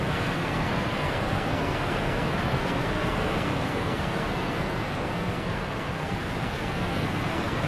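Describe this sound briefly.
Steady rushing of a waterfall: an even, unbroken roar of falling water that holds level throughout.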